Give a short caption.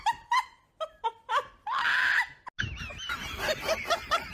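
People laughing and shrieking.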